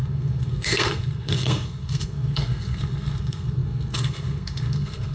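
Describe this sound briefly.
Side cutters snipping through the 12-gauge leads of a lipo battery to cut off its Deans connector: a scattered series of clicks and crunching snips.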